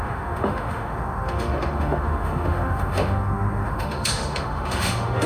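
A few sharp metallic clicks and creaks, spaced irregularly, as cotter pins are pushed into the ends of a CURT friction anti-sway bar at a trailer hitch, over a steady low hum.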